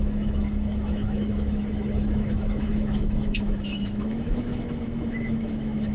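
Trailer truck's diesel engine droning steadily, heard inside the cab, its note rising slightly about four and a half seconds in. A single sharp click a little before three and a half seconds in.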